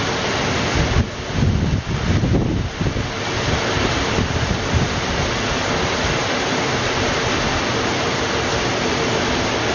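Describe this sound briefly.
Heavy rain pouring down, a steady hiss of rainfall.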